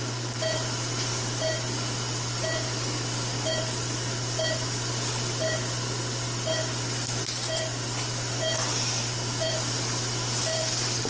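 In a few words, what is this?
patient monitor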